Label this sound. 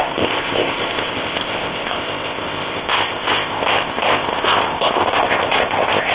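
keyboard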